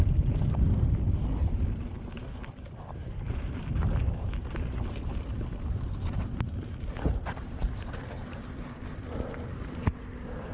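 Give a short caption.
Mountain bike being ridden over rough trail: wind rumble on the microphone and tyre noise, with clattering knocks from the bike over bumps.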